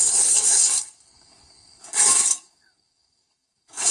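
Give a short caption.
Gravel and small rocks rattling and clinking in the metal mesh sieve of a Rotapan gold recovery pan as it is turned and shaken by hand. The rattling comes in five bursts.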